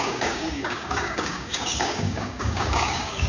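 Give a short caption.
Squash rally: the hard rubber ball struck by racquets and smacking off the court walls, a run of sharp, irregular impacts echoing in a large hall, with spectators talking.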